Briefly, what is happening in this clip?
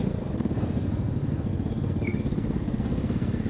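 A small engine running steadily close by.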